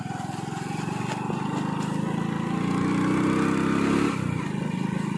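Engine of a moving road vehicle running, its pitch and loudness climbing as it speeds up, then dropping suddenly about three-quarters of the way through.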